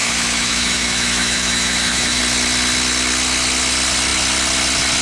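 Bosch IDH182 18 V brushless impact driver hammering without a break as it drives a long screw into end-grain wood: a steady, loud buzzing rattle.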